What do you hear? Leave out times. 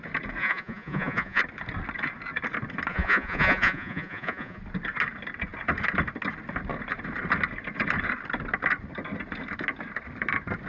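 Underwater sound inside a Dungeness crab pot: irregular clicks and knocks over a steady hiss, with a thin high whine.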